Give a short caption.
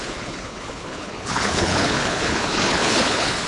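Small waves breaking on a sandy beach, each one surging up and washing in.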